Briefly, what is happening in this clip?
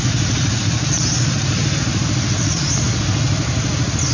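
A steady low rumble.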